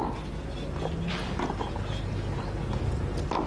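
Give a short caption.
Tennis rally.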